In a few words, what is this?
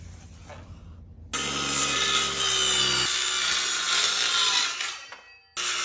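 circular saw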